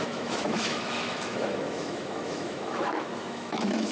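Hydraulic press running steadily as its plate lifts away from crushed shaving foam, with a faint steady hum under the noise. A short louder noise comes just before the end.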